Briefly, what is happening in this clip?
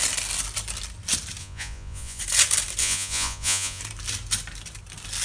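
Thin plastic wrapper being peeled off imitation crab sticks (kani) by hand: irregular crinkling and tearing of the film, in uneven spurts.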